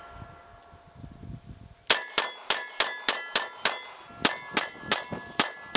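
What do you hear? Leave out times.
Beretta 92S 9mm pistol firing.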